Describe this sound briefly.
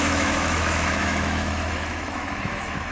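Avro Lancaster bomber's four Rolls-Royce Merlin piston engines on a low flypast.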